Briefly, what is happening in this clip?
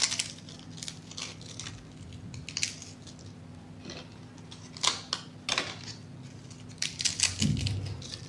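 Crisp fried Arabic bread being broken up by hand, crackling and crunching in irregular bursts as the pieces snap.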